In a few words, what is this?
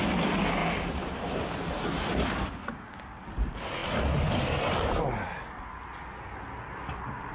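packaging rustling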